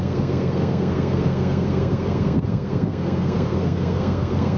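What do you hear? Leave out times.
A ferry under way: a steady low drone of the ship's engines over the rushing of the churned wake water, with wind buffeting the microphone.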